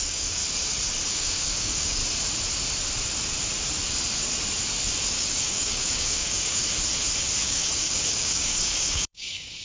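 Steady high-pitched outdoor hiss with no speech. It cuts off abruptly about nine seconds in and is followed by a much fainter hiss.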